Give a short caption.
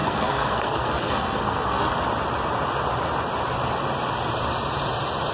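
Steady outdoor ambience: an even hiss with no distinct events.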